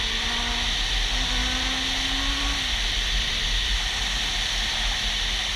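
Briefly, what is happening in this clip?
Honda CB400 Super Four's inline-four engine under way, heard from the saddle beneath heavy wind rush on the microphone.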